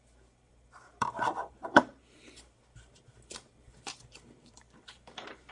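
LEGO bricks being handled on a table: a short clatter of plastic pieces about a second in, then scattered light clicks and taps.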